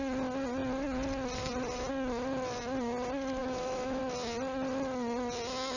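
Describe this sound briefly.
Honeybees buzzing en masse.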